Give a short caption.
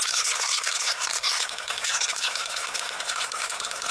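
Pen-plotter robot's stepper motors running with a steady whine of several tones, broken by long stretches of fast, crackly ticking as the XY gantry moves the marker quickly about the paper.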